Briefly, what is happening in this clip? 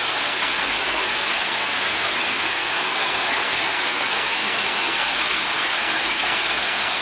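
Water tumbling down a stepped stone garden waterfall into a pond: a steady, even hissing rush with little low rumble.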